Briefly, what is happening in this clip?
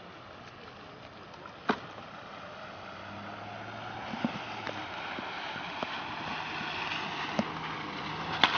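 Jeep WJ Grand Cherokee driving slowly through swamp water, engine running under a wash of splashing water from the tyres.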